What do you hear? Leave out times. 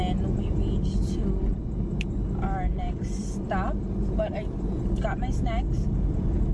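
Car cabin noise while driving: a steady low road and engine rumble, with a woman's voice talking on and off over it.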